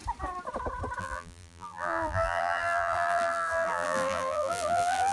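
Hens clucking in short calls for about a second and a half. Then a rooster crows one long crow of about three and a half seconds, its pitch wavering near the end.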